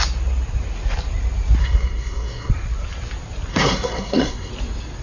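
A machete blade striking and slicing through a plastic soda bottle on a cutting stand: one sharp crack just under three and a half seconds in, followed about half a second later by a second, weaker knock.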